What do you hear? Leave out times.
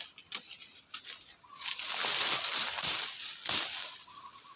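Machete slashing through forest undergrowth.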